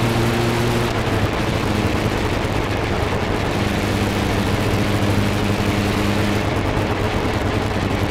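Motorcycle engine running at a steady cruise under heavy wind and road rush on a bike-mounted camera's microphone. The engine note shifts a little a couple of times.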